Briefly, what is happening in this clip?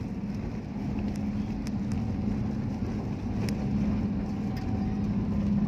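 Engine and tyre noise of a road vehicle driving along, heard from on board.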